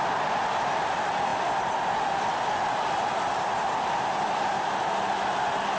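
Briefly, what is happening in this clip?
Stadium crowd cheering steadily after a touchdown.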